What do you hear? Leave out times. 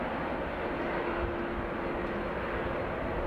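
Airbus A321-211 jet engines (CFM56-5B) running at takeoff power through the takeoff roll up to liftoff.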